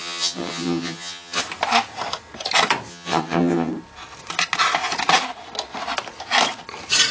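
Handling clatter of an old microwave oven being readied: a string of clicks, knocks and scraping as its door is opened and its power cord is handled and the plug pushed into a wall outlet.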